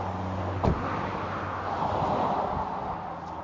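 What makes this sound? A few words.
car door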